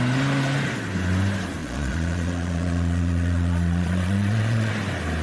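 Off-road 4x4's diesel engine revving hard under heavy load as it climbs through deep mud. It holds high revs, dips about half a second in, picks up again, then falls off near the end.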